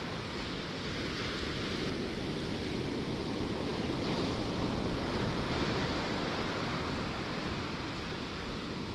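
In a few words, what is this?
ocean surf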